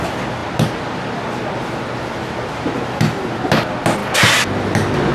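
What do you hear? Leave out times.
Pepper-bun dough portions being torn off a dough log and set down by hand on a wooden worktable.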